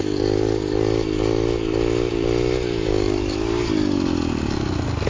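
Yamaha TTR125 single-cylinder four-stroke dirt bike engine running under throttle, heard from the rider's seat. Its pitch holds high with small dips as the throttle is worked over the rough trail, then falls about three and a half seconds in as he eases off, and climbs again near the end.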